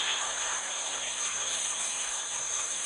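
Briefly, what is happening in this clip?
Airbus A330-300's twin Rolls-Royce Trent 700 jet engines at takeoff power as it climbs out overhead.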